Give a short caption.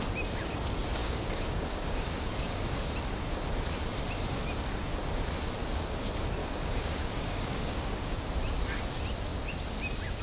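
Steady outdoor background noise with a low rumble, and faint short bird chirps scattered throughout.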